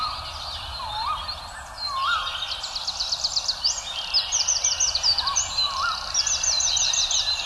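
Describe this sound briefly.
Several birds singing at once, with dense high chirps and trills.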